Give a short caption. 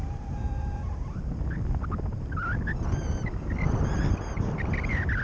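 Wind from the paraglider's forward airspeed buffeting the microphone: a steady low rushing. Faint wavering tones rise and fall over it now and then.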